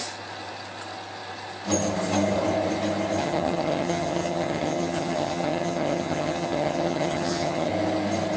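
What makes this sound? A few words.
washing machine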